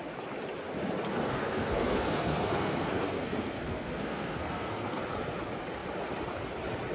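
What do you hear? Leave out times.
Sea waves breaking and washing against a rocky shore, with wind buffeting the microphone. The surf surges louder several times.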